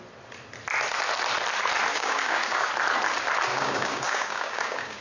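The final held chord of two cellos dies away in the first moments, then an audience applauds, starting about half a second in and thinning slightly near the end.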